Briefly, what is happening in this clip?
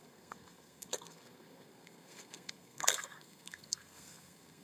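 Lake water splashing as a carp is released from a landing net.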